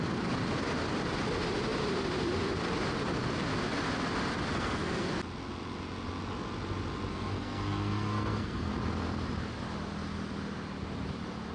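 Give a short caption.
Onboard sound of a Yamaha XT660's single-cylinder engine with wind rushing past.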